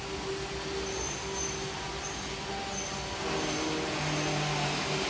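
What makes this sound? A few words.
train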